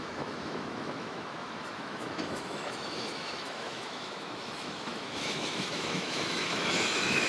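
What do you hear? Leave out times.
Modern articulated tram rolling round a curve on its rails, wheels running with a steady rumbling noise.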